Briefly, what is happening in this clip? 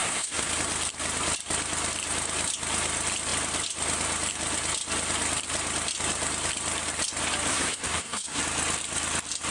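Fiat 480 tractor's diesel engine running steadily with a fast, even clatter while it drives two tubewell pumps through its PTO, a long line shaft and a belt.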